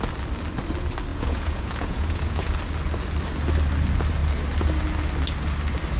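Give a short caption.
Rain and wet-street ambience, an even hiss with traffic, and wind rumbling on the microphone.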